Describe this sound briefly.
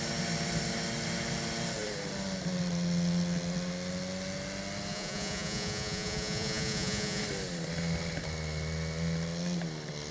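Racing go-kart engine heard on board, its pitch dropping as the kart slows for corners and climbing again on the straights, several times over. A steady rush of wind runs beneath it.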